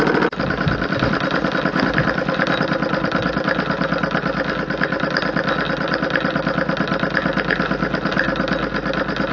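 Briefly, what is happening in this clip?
Small model steam engine with a single oscillating cylinder running steadily at speed, a fast, even mechanical beat. There are a few sharper clicks.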